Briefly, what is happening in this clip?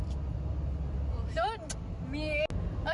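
Steady low rumble of a car heard from inside the cabin.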